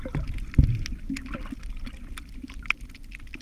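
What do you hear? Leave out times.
Underwater camera audio while snorkeling: a muffled low rumble of moving water, with many scattered sharp clicks and crackles.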